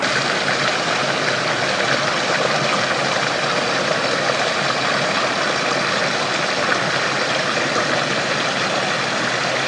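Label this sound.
running water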